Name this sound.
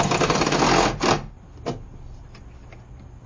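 power driver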